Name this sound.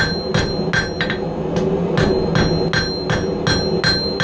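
hammer on anvil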